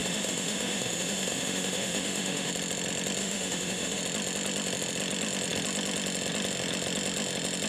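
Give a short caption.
Husqvarna 562 XP X-Torq two-stroke chainsaw idling steadily.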